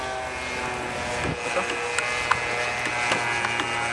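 Radio-controlled model airplane's engine running steadily overhead at a constant pitch, with a few faint clicks.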